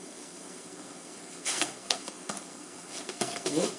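Light clicks and taps of metal protractor parts being handled against a plastic tub: a cluster of them about two seconds in, and a few more near the end.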